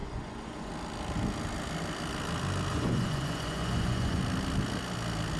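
VW T6's Euro 6 four-cylinder diesel engine idling steadily just after being started.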